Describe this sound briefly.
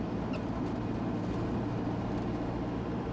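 Steady engine drone and tyre noise on a wet road, heard from inside a moving vehicle driving at a constant pace.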